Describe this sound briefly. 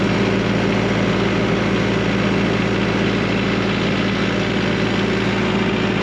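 Diesel engine of a New Holland compact track loader idling steadily.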